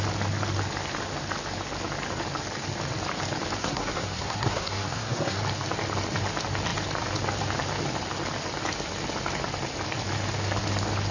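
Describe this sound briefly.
Fish and midin fern soup boiling hard in a large metal wok, with a steady bubbling and fine crackle.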